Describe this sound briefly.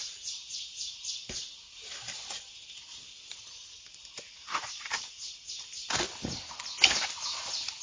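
Rural outdoor ambience.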